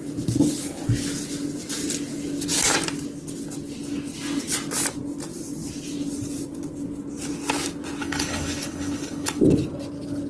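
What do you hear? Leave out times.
Paper being folded and creased by hand: intermittent rustling and crinkling, with a few sharp clicks as folds are pressed flat. A steady low hum runs underneath.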